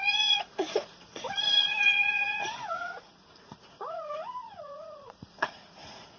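A small kitten mewing: three long, high-pitched calls, each lasting about a second, with short gaps between.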